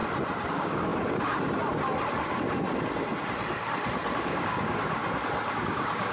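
Boat engine running steadily and loudly while under way, heard from on board.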